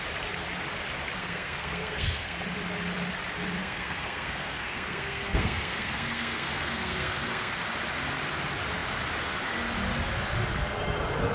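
Steady splashing of fountain jets spraying into a shallow pool, with a sharp click about two seconds in and a thump about five and a half seconds in. A low rumble builds near the end.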